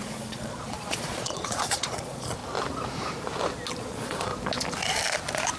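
Crisp crunching and chewing as someone bites into a fresh green jujube (the Guifei milk jujube variety): a string of sharp crunches, densest and loudest near the end.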